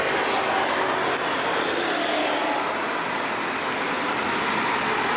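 Steady street traffic noise, a continuous hum of passing vehicles.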